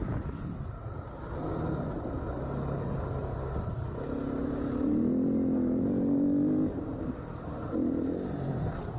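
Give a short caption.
Dirt bike engine heard close up from on the bike as it rides a motocross track.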